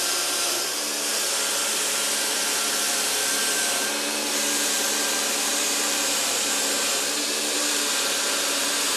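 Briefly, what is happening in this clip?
Electric floor-grooving machine cutting small grooves into smooth concrete slatted barn floor with a grinding disc, to roughen it so cows don't slip. It is a steady motor whine and grinding whose pitch wavers slightly under load.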